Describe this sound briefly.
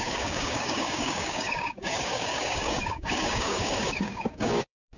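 Handheld power tool cutting out brickwork and render from a house wall, running in repeated short stop-start bursts with a buzzing drive note.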